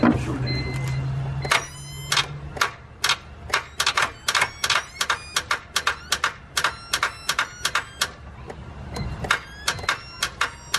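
Honda Civic's starter clicking rapidly, about four to five clicks a second with a short break near the middle, without the engine turning over: the battery is weak and the engine is seized. A repeating beep and a low hum come before the clicking starts.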